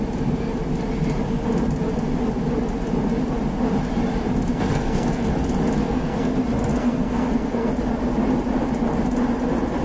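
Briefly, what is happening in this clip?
Inside an 81-760A 'Oka' metro car running between stations: a loud, steady rumble of wheels and running gear with a steady low hum, and light clicks now and then.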